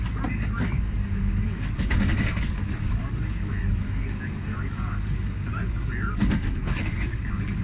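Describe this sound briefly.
Lobster boat's engine running steadily with a constant low hum while the trap hauler pulls up rope, with a few sharp knocks and clatter as the trap comes over the rail.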